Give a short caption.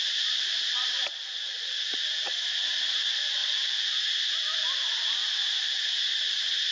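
Steady chorus of insects in the forest, a continuous high buzz.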